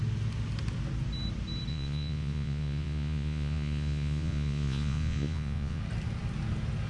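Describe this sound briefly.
Outboard motor of a bass boat idling steadily at close range, a low even engine note with no change in speed.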